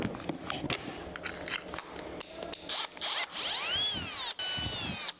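Power drill with a 5 mm bit drilling a hole in the wiring table. The motor whines up and falls back about three and a half seconds in, then runs briefly at a steady pitch before stopping. Before it comes a string of light clicks and taps.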